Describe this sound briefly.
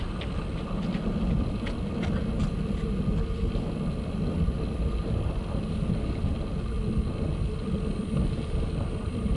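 Ride noise from a bicycle in motion: a steady low rumble of tyres and wind on the microphone.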